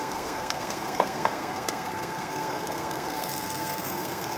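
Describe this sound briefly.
Slices of pork belly sizzling and crackling steadily on a perforated steel tabletop grill plate, with fine pops of fat throughout.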